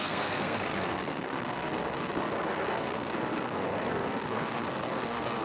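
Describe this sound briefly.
DLE-222 four-cylinder two-stroke gas engine for RC aircraft running loud and steady, below full throttle.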